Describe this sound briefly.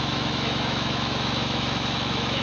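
Small petrol engine running steadily at speed, driving a KD 550 HM mini rice mill while rice is milled and pours from its chute.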